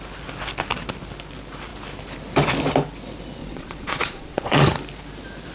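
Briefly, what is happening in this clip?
A few short rustles and crinkles from fly-tying material, tan bucktail, being handled and prepared.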